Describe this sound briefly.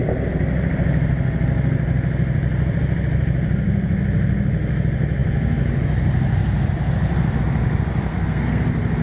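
Sport motorcycles idling close by, a steady low engine drone.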